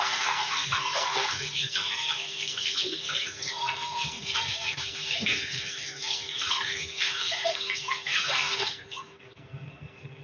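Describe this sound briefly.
Tap water running into a sink.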